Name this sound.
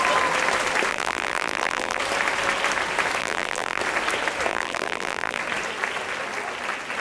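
audience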